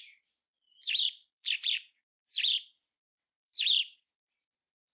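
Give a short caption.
Asian pied starling (jalak suren) giving a loud, harsh call over and over.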